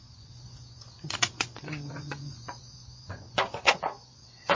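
Thin aluminum foil loaf pan crinkling and crackling as a bread loaf is worked out of it, with a few sharp crackles about one and a half seconds in and again near the end. A steady high insect chirring runs underneath.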